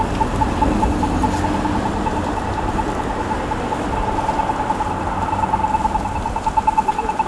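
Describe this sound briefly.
Pedestrian crossing signal beeping rapidly on one high pitch over steady road traffic.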